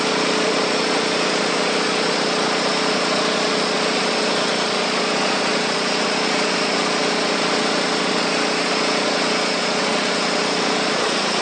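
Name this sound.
lawn tractor engine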